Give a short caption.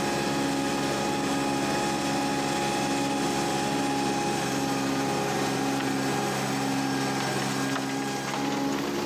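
The diesel engine of an AL20DX compact loader running steadily, heard from its seat. A faint chainsaw cutting at the base of the tree may lie underneath it.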